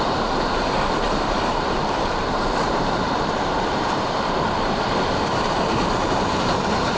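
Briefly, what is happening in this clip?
Whitewater rapids rushing steadily around a canoe running through them, a constant roar of water without a break.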